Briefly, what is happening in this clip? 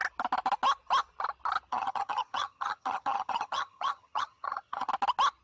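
White-breasted waterhen (ruak-ruak) calling.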